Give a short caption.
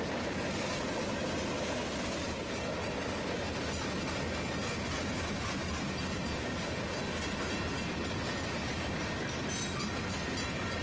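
Union Pacific freight train's boxcars and tank cars rolling past close by: a loud, steady rumble and clatter of steel wheels on the rails.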